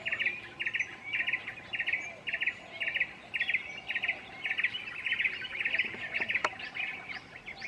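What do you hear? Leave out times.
Yellow-eared barbet calling.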